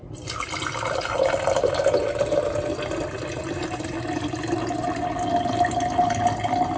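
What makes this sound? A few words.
water filling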